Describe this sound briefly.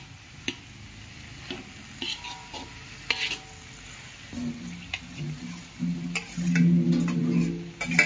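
A metal spatula scrapes and taps against a wok as vegetables are stir-fried, with a light sizzle underneath.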